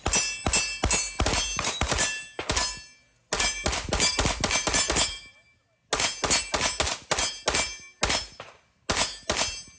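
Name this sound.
pistol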